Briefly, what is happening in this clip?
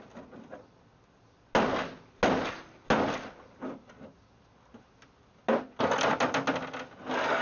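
Hammer blows on a stuck screw in a CRT TV's plastic back cabinet, knocking the screw loose.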